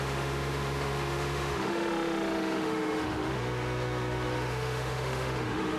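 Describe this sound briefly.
Motorcycle engine breathing through an aftermarket SC Project muffler while riding on the road. The note holds steady, with a few sudden shifts in pitch along the way.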